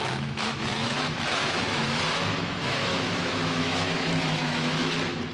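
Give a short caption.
Monster truck engine revving.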